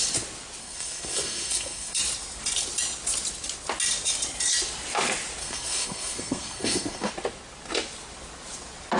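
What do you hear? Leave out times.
Irregular sharp metallic clinks and clanks of metal tools and parts knocking together, a couple of dozen strokes with a few louder clanks among them.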